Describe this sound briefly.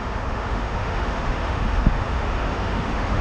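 Distant jet airliner taking off, a steady rumble mixed with road traffic and wind on the microphone.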